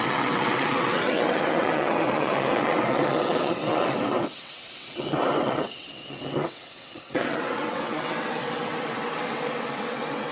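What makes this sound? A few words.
gas torch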